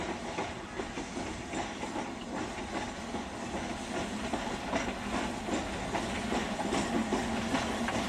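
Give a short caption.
Narrow-gauge (3 ft) steam locomotive hauling a short passenger train past, its exhaust beats, steam hiss and wheel clatter growing steadily louder as it approaches.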